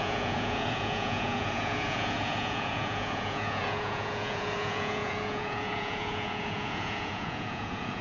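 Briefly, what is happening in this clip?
New Holland FX60 self-propelled forage harvester and a Fendt tractor running together while chopping maize for silage: a loud, steady engine and cutter drone.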